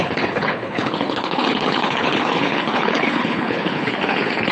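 Fireworks going off: a sharp bang at the start, then dense, continuous crackling and popping, with a cluster of louder cracks near the end.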